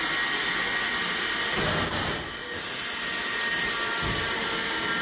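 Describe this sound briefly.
Budapest Metro Line 1 yellow Ganz articulated train at the platform, a steady hiss.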